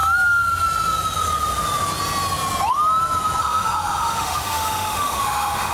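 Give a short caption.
Several emergency-vehicle sirens wailing at once and overlapping, each sweeping up quickly and falling slowly, from passing police vehicles and fire engines.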